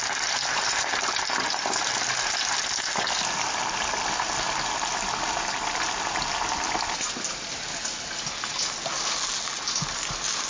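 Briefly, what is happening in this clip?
Light kitchen knocks and a trickle of liquid.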